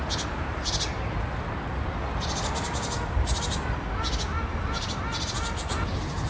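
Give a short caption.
Insects chirping in short, repeated high-pitched bursts, over a steady low background rumble.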